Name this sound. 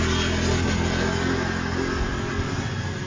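vehicle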